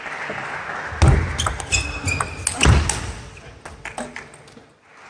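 Table tennis ball clicks and pings off bats, table and floor as a rally ends, with two loud thumps about a second apart, over a steady murmur in a large hall. The sound drops out briefly near the end.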